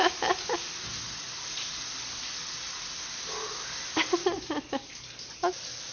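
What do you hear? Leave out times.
Overhead rainforest shower spraying water, a steady hiss.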